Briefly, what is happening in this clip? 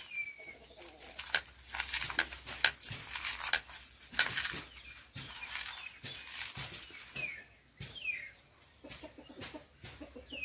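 Hands mixing sliced green mango with chopped coriander on a plate, making scattered light clicks and rustles, with birds calling and chirping in the background.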